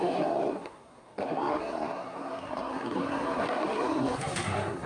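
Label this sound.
skateboard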